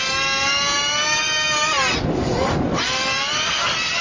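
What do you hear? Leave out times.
Screaming from an autism meltdown, heavily distorted by the 'G Major' meme effect's stacked pitch-shifted copies and played in reverse.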